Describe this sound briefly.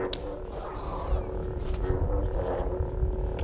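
LED lightsaber blades striking each other while sparring.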